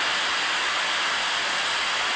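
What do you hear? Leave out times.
Safety valves of the LNER A4 Pacific steam locomotive 60019 Bittern blowing off: a loud, steady hiss of escaping steam that never lets up. The boiler has reached its blow-off pressure while the engine stands.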